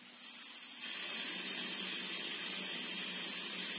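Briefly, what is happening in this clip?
3D-printed plastic air turbine run on compressed air.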